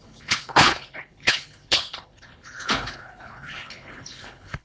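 Handling noise: about six sharp knocks and clicks with rustling in between, the loudest about half a second in.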